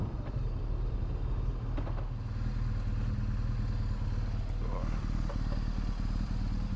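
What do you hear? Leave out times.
2006 BMW R1200GS boxer-twin motorcycle engine running steadily.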